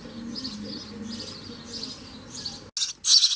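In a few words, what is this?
sparrow nestling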